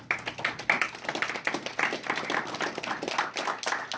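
Audience applauding: many hand claps overlapping, starting a moment in.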